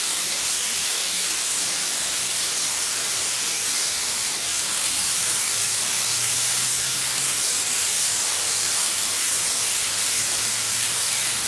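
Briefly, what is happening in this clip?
Steady, even hiss with a faint low hum underneath; no clear engine sound stands out.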